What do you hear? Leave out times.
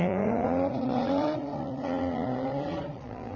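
Car engines revving hard and dropping back over and over while the cars drift sideways, the engine note rising and falling many times.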